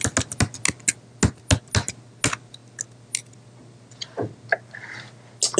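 Typing on a computer keyboard: a quick run of about a dozen keystrokes over the first two and a half seconds, then a few scattered clicks, over a faint steady hum.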